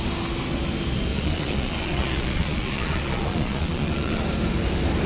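High-pressure washer running, with water jetting from its spray gun: a steady hiss over a low, even hum from the pump.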